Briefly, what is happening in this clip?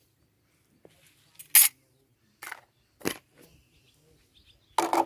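Camping gear being handled and unpacked by hand: a few short rustles and clicks.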